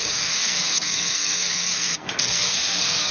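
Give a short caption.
AC TIG welding arc on aluminum sheet, a steady buzzing hiss.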